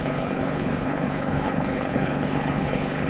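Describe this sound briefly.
A steady mechanical drone of several held low tones, even in level, like a motor running.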